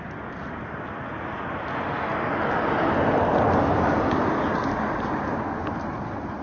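A vehicle driving past on the street, its noise swelling steadily to a peak about three and a half seconds in and then fading away.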